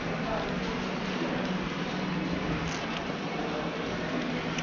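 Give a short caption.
Busy indoor shopping-mall ambience: a steady low hum under the background murmur of people's voices, with no single sound standing out.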